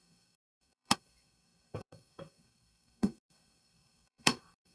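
Computer mouse clicking while a shape is selected and dragged: a series of short, sharp single clicks, roughly one a second.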